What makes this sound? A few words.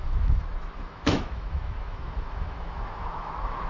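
truck engine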